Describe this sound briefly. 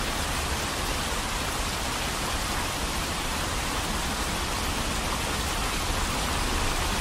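Steady rushing of water, an even hiss across low and high pitches that holds one level throughout, with no separate swells or breaks.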